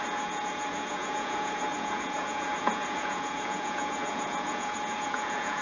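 Steady hiss with a faint constant tone, typical of an old camcorder's recording noise, and a single light tick about two and a half seconds in.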